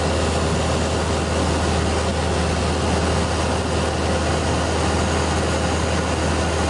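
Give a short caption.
Cessna 172's piston engine and propeller droning steadily at cruise, with rushing air noise, heard inside the cabin.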